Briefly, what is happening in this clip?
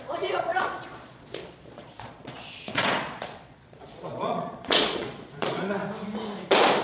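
Hard training sticks striking in stick-fighting sparring: about ten loud, sharp strikes at irregular intervals, several coming in quick pairs, as blows are exchanged.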